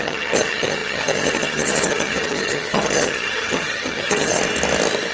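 Electric hand mixer running, its beaters whirring steadily through soft butter and sugar to cream them, with a few clicks along the way.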